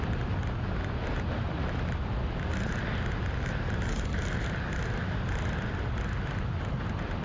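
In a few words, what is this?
wind noise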